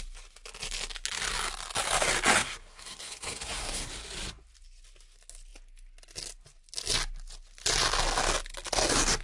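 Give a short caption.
Round Velcro hook-and-loop patches being peeled off a fabric board, one after another: a run of crisp ripping tears with a few short pauses between.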